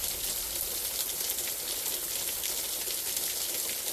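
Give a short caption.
Heavy thunderstorm downpour: rain falling hard and steadily, a dense hiss of drops striking the ground and standing water.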